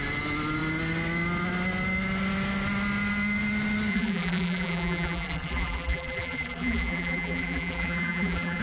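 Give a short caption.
Rotax Junior Max kart's 125 cc two-stroke single-cylinder engine heard from onboard.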